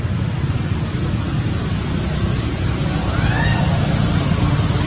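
Steady, loud outdoor rushing noise with a low rumble and hiss. About three seconds in, one short squeal rises and then falls in pitch.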